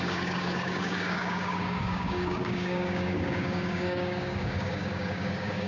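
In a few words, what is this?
washing machine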